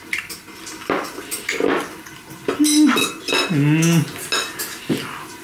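Chopsticks and a ceramic plate clinking and knocking as they are handled and set down, with sharp clicks at about one and one and a half seconds in. This is followed by two short wordless 'mmm' sounds of enjoyment while chewing, about two and a half and three and a half seconds in.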